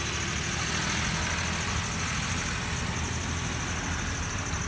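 Battered chilli bajji frying in a kadai of hot oil, a steady hiss and sizzle over a constant low rumble.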